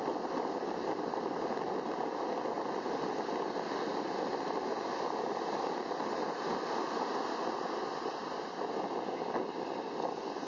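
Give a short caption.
Steady rushing noise of wind and water, with no break or change.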